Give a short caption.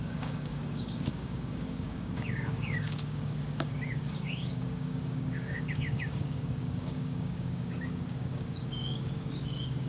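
Songbirds chirping in short scattered calls over a steady low engine drone, with a few light clicks.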